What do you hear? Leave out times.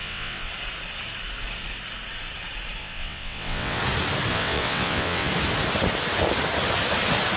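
A motorcycle engine running.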